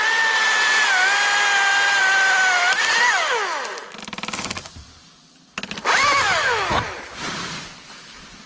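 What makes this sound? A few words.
chainsaw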